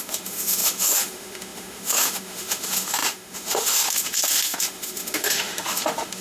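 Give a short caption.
A small cardboard box of Jell-O gelatin and its inner packet being torn open by hand, with irregular crinkling, tearing and clicking.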